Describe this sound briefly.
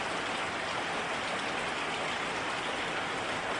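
Heavy rain falling steadily on tree leaves and a sheet-metal roof: a dense, even patter of drops with no letup.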